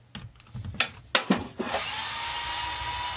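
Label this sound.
power drill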